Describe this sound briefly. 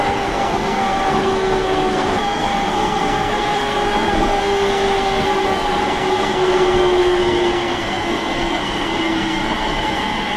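JR East 701 series electric train slowing down, its motor and inverter whine falling steadily in pitch as it brakes toward a stop.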